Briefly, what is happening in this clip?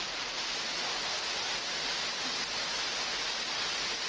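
Heavy rain pouring steadily onto trees and foliage, an even, unbroken hiss of falling water.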